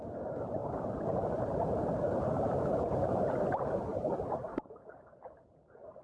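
Seawater washing and gurgling over a phone's microphone held at the waterline while swimming, a loud muffled rush that cuts off suddenly about four and a half seconds in. After it come small splashes and crackling droplets.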